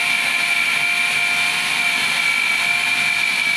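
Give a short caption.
Electric food processor running, chopping raw beef mince with spices and onion into a paste. A few clicks as the lid goes on.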